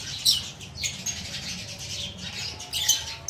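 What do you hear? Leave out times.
Small birds chirping and calling, with scattered clicks and handling noise.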